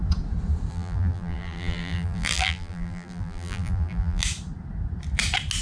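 A hand-held wire stripper snapping on the motor-control wire ends. There are about six sharp clicks: one about two and a half seconds in, another near the middle, and three in quick succession plus one more near the end, over faint rustling as the wires are handled.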